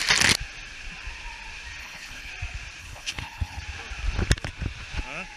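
Loud rush and splash of water as a rider goes down an open water slide with spray over the lens; it cuts off abruptly under half a second in. After that there is a quieter wet hiss with a few scattered knocks.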